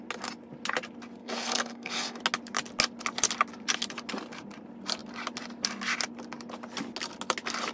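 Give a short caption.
Plastic and metal blush compacts being set down and shuffled around on a wooden tabletop: a long run of light clicks and clacks.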